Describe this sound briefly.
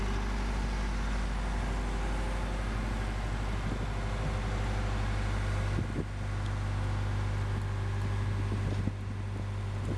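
Boart Longyear DB520 drill rig's engine running steadily with a deep, even hum.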